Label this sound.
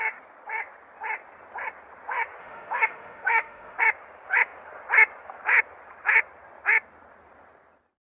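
animal call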